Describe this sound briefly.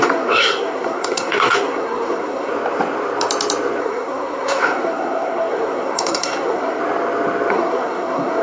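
Typing on a computer keyboard: scattered key clicks.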